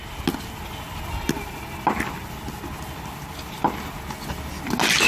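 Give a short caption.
Taped tennis ball and cricket bat in the nets: a string of sharp knocks and cracks.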